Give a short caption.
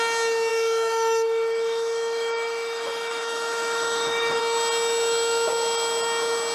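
Table-mounted wood router running at full speed with a steady high whine, cutting a half-inch round-over profile along the edges of a wooden box, with a hiss of wood being cut that comes and goes.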